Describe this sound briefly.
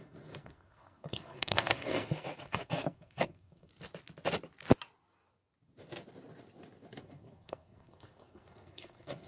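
Plastic seafood-boil bag crinkling and rustling in long stretches as hands dig through snow crab legs, corn and potatoes, with several sharp cracks and snaps of crab shell.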